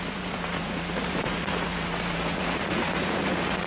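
Surface noise of an old film soundtrack between narration lines: a steady hiss and low hum with scattered faint crackles and pops.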